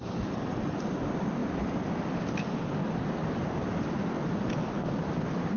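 Steady rush of a fast mountain creek running over rocks, starting abruptly just after the beginning.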